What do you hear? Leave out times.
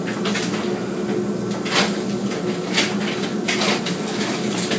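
Steady hum of hospital bedside equipment with a few constant tones, broken by a dozen or so short, irregular clicks and handling noises.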